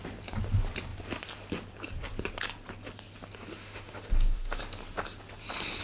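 Close-miked chewing and biting of pizza: many small wet mouth clicks and smacks. There is a low thump about four seconds in and a short hiss near the end.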